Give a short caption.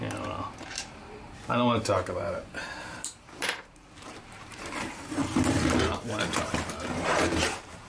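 Handling noise from a plastic laptop being turned over and its keyboard pried loose: scattered sharp clicks, knocks and rattles of plastic and small tools, with some faint mumbling.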